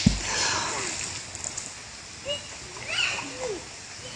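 A big splash as a child is thrown into creek water, sudden at the start with a thump, then water washing and settling over about a second. Short children's cries follow.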